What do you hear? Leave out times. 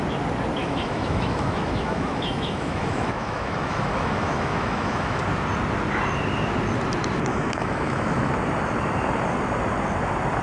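Steady city park ambience: a constant low rumble of surrounding traffic.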